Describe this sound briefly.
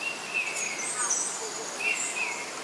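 Forest ambience.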